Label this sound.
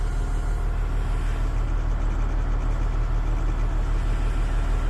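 crane engine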